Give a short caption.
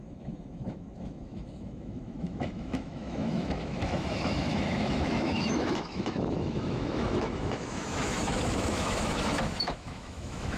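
Steam train passing close by.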